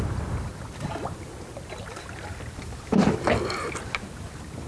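Water lapping against the hull of a small fishing boat, a faint low wash, broken a little over three seconds in by a sharp knock and a softer one just after.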